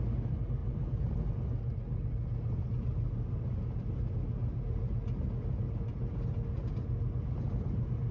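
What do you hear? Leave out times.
A semi-truck's diesel engine running steadily, heard as a low, even rumble in the cab.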